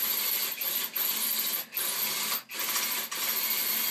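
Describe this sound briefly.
Power drill with a 1/8-inch cobalt bit drilling through layered thin stainless steel stovepipe.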